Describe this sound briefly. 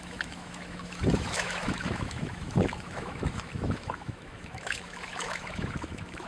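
Wind and choppy sea water, with gusts buffeting the microphone, a few dull thumps and a steady low hum underneath.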